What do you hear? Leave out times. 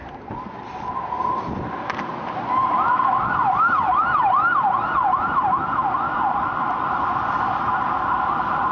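Fire truck siren.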